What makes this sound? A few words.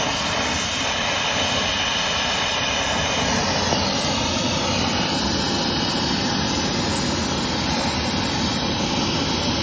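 brazing torch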